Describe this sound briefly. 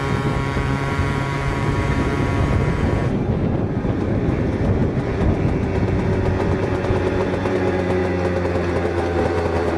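Peugeot Jet Force scooter engine with a tuned Laser exhaust, accelerating under full throttle.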